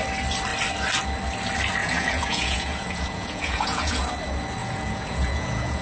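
Water from a hose pouring and splashing steadily onto a pile of freshly caught fish on a hard floor, rinsing them.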